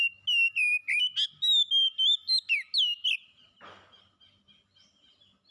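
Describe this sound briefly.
Oriental magpie-robin singing.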